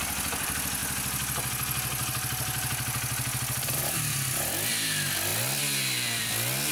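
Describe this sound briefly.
AJS Cadwell's single-cylinder motorcycle engine idling with an even pulsing beat.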